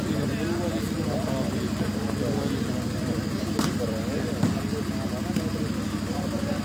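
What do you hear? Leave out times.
Volleyball being struck by hand during a rally: four sharp slaps.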